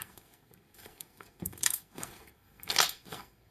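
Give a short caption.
Hands kneading and squeezing thick slime on a table, making irregular wet squishes and sticky clicks.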